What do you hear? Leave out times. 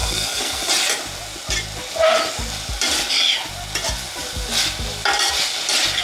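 Sliced onions sizzling as they fry in a pressure cooker pan.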